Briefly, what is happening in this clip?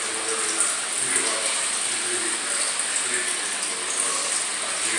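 Indistinct voices talking at a distance, over a steady high-pitched hiss.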